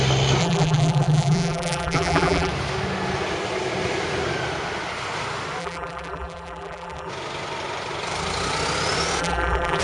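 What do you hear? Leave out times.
City transit bus engine running as buses and cars move through traffic.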